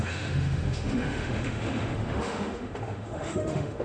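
Forklift truck driving past, its engine running as a steady low hum that drops away about two and a half seconds in, followed by a few sharp knocks.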